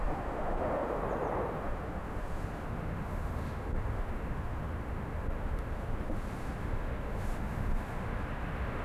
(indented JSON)
{
  "title": "Biblioteca di Fagnano Olona, Parco - Library small park, highway in the distance",
  "date": "2020-01-04 11:24:00",
  "description": "Recorded with a Zoom H6, XY capsule, 90°",
  "latitude": "45.67",
  "longitude": "8.87",
  "altitude": "258",
  "timezone": "Europe/Rome"
}